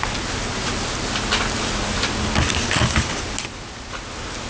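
Scattered light clicks and taps, bunched about two and a half to three and a half seconds in, from fingers handling candy dough on the plastic packets of a DIY candy kit, over a steady low hiss.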